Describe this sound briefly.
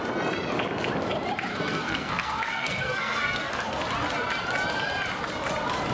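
Many spectators and teammates shouting and cheering on sprinters during a 100 m race.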